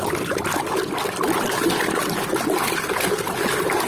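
Muddy water sloshing and splashing in a tub as a plastic toy is swished about by hand, starting abruptly and going on as a busy run of small splashes.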